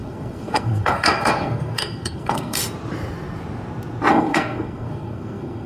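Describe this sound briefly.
Metal DC motor parts, armatures and steel housing cans, being set down and knocked against a workbench.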